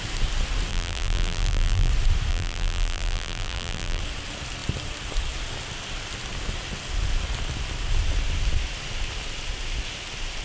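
Tomato broth boiling hard in an iron wok: a steady bubbling hiss with a low rumble underneath that eases near the end.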